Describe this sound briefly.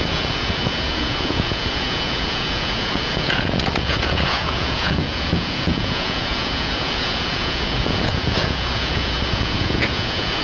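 Syrian hamster chewing a leafy green vegetable close up: scattered crisp crunching clicks over a loud steady hiss, with a thin steady high tone.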